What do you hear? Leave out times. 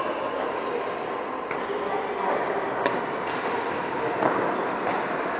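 Badminton rackets striking shuttlecocks in a rally.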